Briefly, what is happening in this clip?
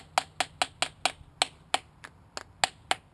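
Hammer striking a steel punch on a GY6 scooter engine: a run of about seven sharp metallic taps, a short pause.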